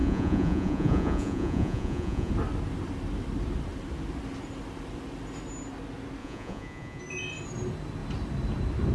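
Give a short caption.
Croydon Variobahn tram running, heard from inside the car: a steady rumble with a hum from the running gear.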